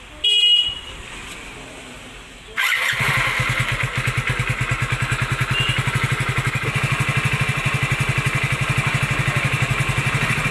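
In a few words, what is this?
motorcycle engine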